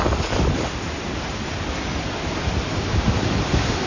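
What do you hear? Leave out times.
Artificial waves breaking and whitewater churning in a Wavegarden surf pool, a steady rushing wash, with wind buffeting the microphone in low, irregular gusts.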